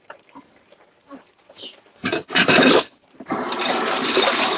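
A loud, brief noisy burst about two and a half seconds in, then a kitchen tap running steadily into a stainless steel sink for about a second and a half, stopping near the end.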